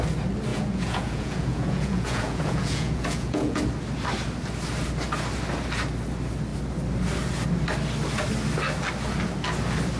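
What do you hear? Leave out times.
Scattered knocks and thuds from a grooming table and tools being handled.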